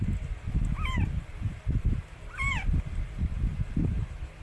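Newborn kittens mewing: three short, high-pitched cries that rise and fall, about a second and a half apart, over a low, uneven rumble.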